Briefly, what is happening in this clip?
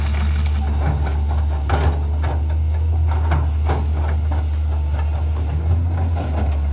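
Matador ME220 crawler excavator's diesel engine running steadily under load with a low hum.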